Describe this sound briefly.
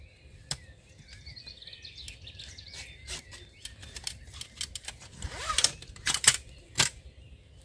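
Birds singing in woodland, in several spells, over scattered short clicks and knocks as a metal mess kit is handled.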